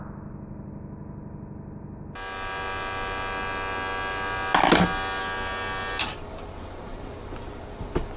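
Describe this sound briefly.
A nebulizer's small electric air compressor runs with a steady hum while it inflates a condom.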